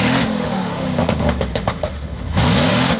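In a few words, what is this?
truck exhaust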